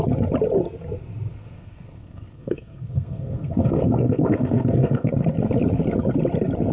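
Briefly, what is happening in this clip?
Scuba diver breathing underwater through a regulator.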